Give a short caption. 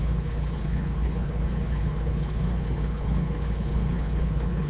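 Steady, even machine hum, heaviest in the low end, with a couple of faint steady tones above it; it does not change.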